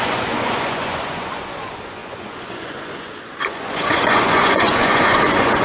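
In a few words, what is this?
fish splashing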